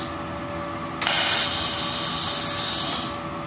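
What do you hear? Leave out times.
Arc welding on stainless steel with a MultiPro TIG 200A-SA inverter welder set to about 82 amps, running off a 900-watt household supply: five bursts of hissing, crackling arc, separated by short pauses.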